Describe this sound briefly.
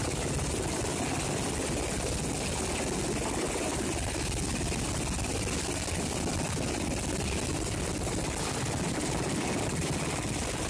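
Sikorsky UH-60 Black Hawk helicopter running on the ground with its main rotor turning, a loud, steady rotor and turbine noise with no change in pitch.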